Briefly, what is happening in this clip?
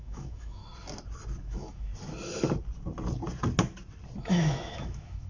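Mat board and artwork rubbing and scraping against a picture frame as gloved hands slide and press them into place.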